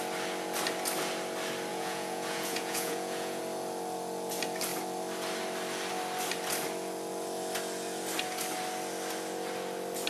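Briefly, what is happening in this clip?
Horizontal flow-wrap packing machine running, bearings on its conveyor: a steady hum made of several tones, with frequent irregular clicks and ticks from the mechanism.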